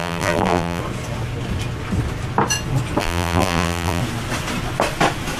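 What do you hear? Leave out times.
Ceramic rice bowls and chopsticks clinking and knocking as food is dished out, several scattered light clinks, over a steady low hum.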